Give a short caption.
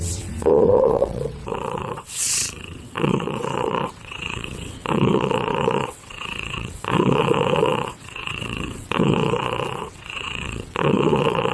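Turkish Angora cat purring.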